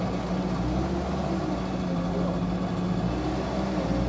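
Diesel engine of a Volvo MC-series skid-steer loader running steadily while the loader is driven into a dirt pile, its pitch wavering slightly as it takes load. The push is a test of whether the drive locks up when the machine strains.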